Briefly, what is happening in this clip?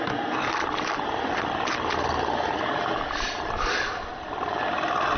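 Cat purring steadily, a rough rumbling purr, with a few sharp clicks.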